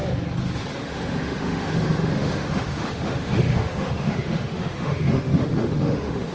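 Jet ski engine running hard, its pitch rising and falling as the craft spins and carves, with water churning and spraying.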